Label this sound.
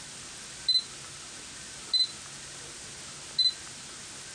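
camera beep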